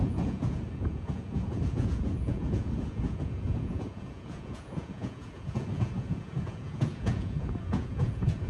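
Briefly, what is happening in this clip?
A moving LHB passenger coach: a steady, heavy rumble of wheels on rail, with irregular sharp clicks and knocks from the track.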